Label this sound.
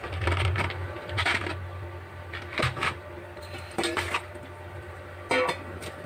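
vegetable pieces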